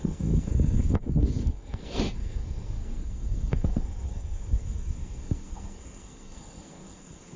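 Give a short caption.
A steady high-pitched insect trill, typical of crickets.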